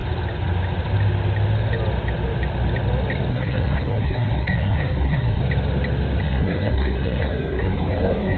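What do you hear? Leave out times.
Night-time bush ambience.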